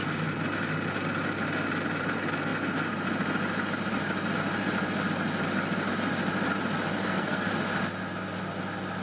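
Pillar drill (drill press) running steadily, its twist bit cutting a centre hole into metal bar stock with a continuous motor hum and whine. It turns a little quieter about seven and a half seconds in.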